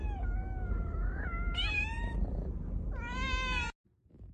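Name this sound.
cat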